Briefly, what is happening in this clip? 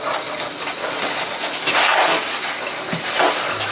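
Toilet paper rustling as it is pulled off the roll by hand.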